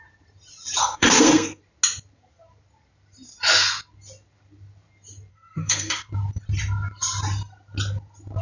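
Spoon scraping and clinking against a plate while scooping up rice and chicken: a loud scrape about a second in, another near four seconds, then a run of short clicks and scrapes in the second half.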